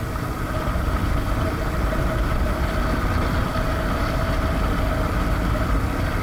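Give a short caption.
Suzuki Gixxer's single-cylinder four-stroke engine running steadily while the motorcycle cruises at about 40–50 km/h.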